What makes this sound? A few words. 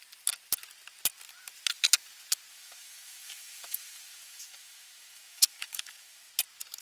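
cordless drill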